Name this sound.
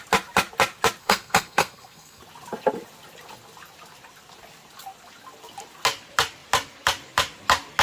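knife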